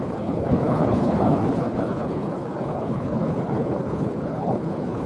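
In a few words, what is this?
sea waves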